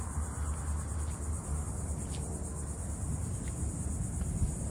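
Steady, high-pitched drone of insects trilling, over a low rumble, with a few faint short chirps.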